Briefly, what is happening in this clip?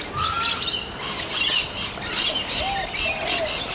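Birds chirping and calling throughout, many quick high chirps.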